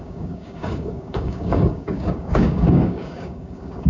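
Fabric rustling and a series of dull thumps as a person wrestles a sweater off over his head, the two loudest thumps close together near the middle.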